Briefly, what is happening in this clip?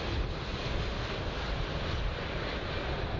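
Airbus A400M Atlas, a four-engine turboprop with eight-bladed propellers, flying low past: a steady propeller and engine rumble with a high whine.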